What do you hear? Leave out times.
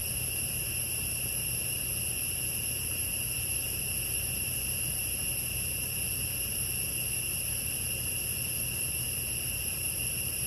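A steady, high-pitched drone of forest insects that never breaks, over a low, even rumble.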